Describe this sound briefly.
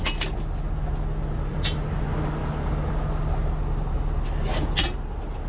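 Heavy truck's diesel engine idling steadily, with sharp metal clinks and clanks of hooks and chain as tie-down straps are pulled out of a toolbox compartment.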